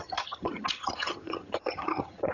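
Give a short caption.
Close-miked eating: biting and chewing a mouthful of sauce-covered food, with many short wet smacking clicks and crackles.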